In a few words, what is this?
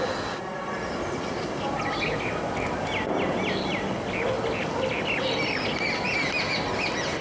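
bird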